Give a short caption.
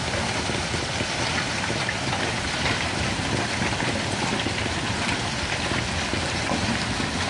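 Hail mixed with heavy rain pelting pavement: a dense, steady patter of small impacts.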